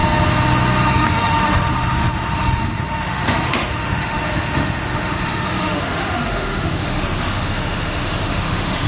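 Concrete pump truck's engine running steadily with a few sharp clacks about three seconds in. A bit past halfway its pitch slides down as the engine winds down to a lower speed, the pumping done.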